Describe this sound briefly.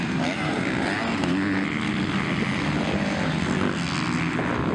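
Motocross bike engines revving hard on a dirt race track, their pitch rising and falling over and over with throttle and gear changes.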